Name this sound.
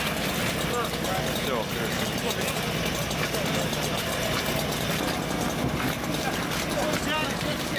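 siren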